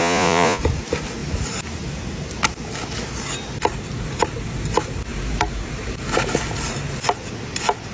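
A second and a half of rushing stream water that cuts off, then a cleaver chopping raw liver on a thick wooden board: about nine sharp knocks with a short woody ring, spaced half a second to a second apart.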